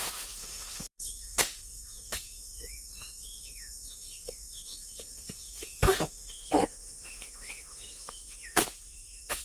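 A steady, high-pitched buzz of insects, with several short knocks scattered through it as a harvester works fresh oil palm fruit bunches on the ground with a long-poled chisel.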